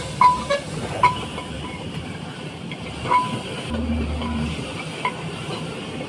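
A metal spoon stirring in an aluminium pressure-cooker pot, clinking against the metal about half a dozen times, each strike ringing briefly, the loudest within the first second and a half. Underneath is a steady hiss from the stove.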